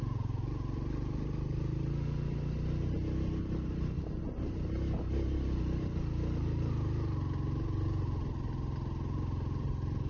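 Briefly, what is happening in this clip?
Motorcycle engine running steadily while the bike is ridden along a rough dirt trail, heard from the rider's seat.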